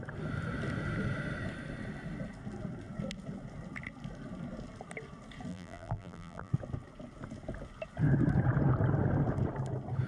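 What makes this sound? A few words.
underwater bubbles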